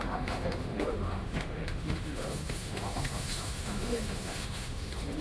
四維公園, Da'an District - in the Park
in the Park, Construction noise, Elderly chatting, Student